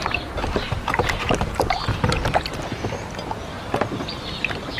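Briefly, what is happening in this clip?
Peeled onions being rinsed by hand in a glass bowl of water.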